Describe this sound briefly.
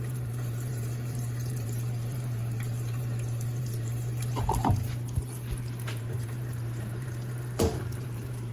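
Panasonic top-load washing machine starting to fill.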